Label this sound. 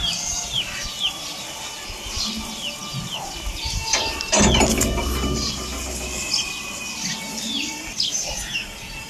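bird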